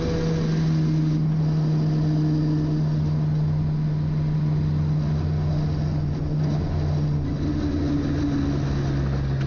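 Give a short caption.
Onboard sound of a racing Toyota Starlet's Vauxhall 2.3-litre XE four-cylinder on individual throttle bodies, running steadily at high revs, its note slowly falling in pitch as the car slows.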